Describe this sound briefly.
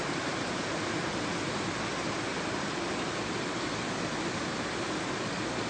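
Heavy rain and running floodwater making a steady, even rush.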